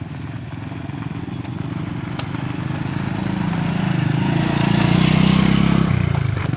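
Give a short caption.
Small motor scooter riding past close by.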